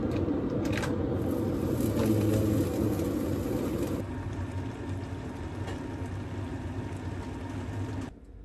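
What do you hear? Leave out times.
Puri frying in hot oil. First a run of irregular crackles and clicks.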